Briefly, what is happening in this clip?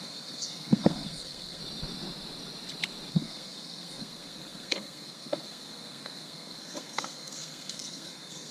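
A steady, high-pitched insect chorus, with short bird chirps scattered over it and now and then a brief knock or rustle.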